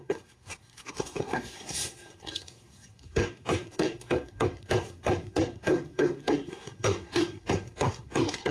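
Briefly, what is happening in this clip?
Cobbler working a leather shoe by hand.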